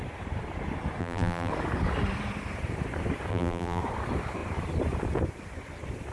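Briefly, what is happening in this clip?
Wind buffeting the microphone in irregular gusts.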